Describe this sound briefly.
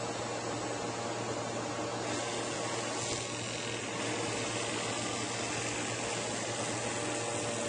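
Busellato Jet Optima S2 CNC machining centre working the edge of a wooden panel: a steady machine whine of several held tones over a continuous hiss. The high hiss swells at times as the tool works along the edge.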